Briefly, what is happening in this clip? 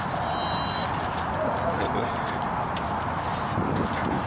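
Footsteps of several people walking on a dirt and gravel path, an irregular patter of steps over a steady rustle, with people talking in the background.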